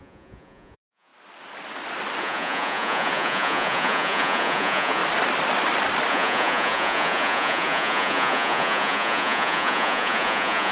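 Waterfall water rushing, a steady even roar that fades in over about two seconds after a short break in the sound about half a second in.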